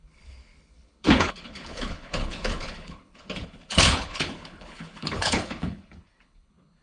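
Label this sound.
electrical cable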